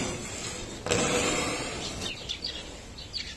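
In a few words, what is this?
songbird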